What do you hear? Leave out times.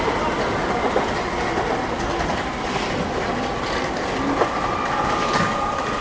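DB class 422 electric multiple unit pulling away and receding, its motors giving a slowly rising whine over rail noise that fades, with a few sharp clicks of wheels over rail joints.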